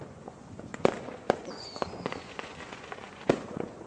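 Fireworks going off: sharp bangs about a second in and again half a second later, the loudest about three and a half seconds in, among scattered smaller pops and crackles. A short high whistle falls in pitch about two seconds in.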